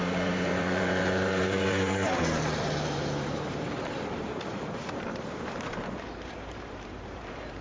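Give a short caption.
A motor vehicle driving close past.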